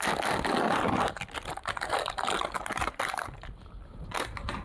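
Plastic ice cream wrapper crinkling and tearing as it is peeled open, a dense crackle for about three and a half seconds. After that it goes much quieter, with one short sharp sound near the end.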